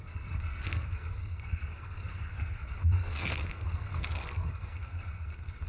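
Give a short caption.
Wind rumbling on the microphone of a camera on a kayak's bow.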